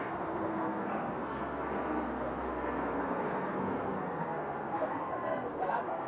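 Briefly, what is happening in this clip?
Busy street ambience: steady traffic noise with background voices of people nearby.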